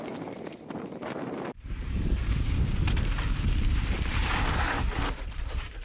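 Mountain bike riding a dry dirt singletrack, heard through wind buffeting the camera microphone; the wind rumble gets much louder about one and a half seconds in. Near the end the bike clatters with several sharp knocks over rocks.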